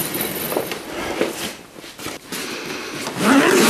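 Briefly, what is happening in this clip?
Zip on a nylon folding-bike carry bag being worked closed.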